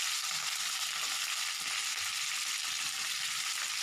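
Stuffed brinjals sizzling as they fry in hot oil in a non-stick pan, with light scrapes and knocks from a spatula moving them around.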